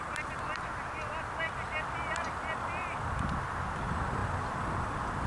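A bird calling in quick runs of short, repeated chirps during the first half, over wind noise on the microphone, with two sharp knocks about half a second apart near the start.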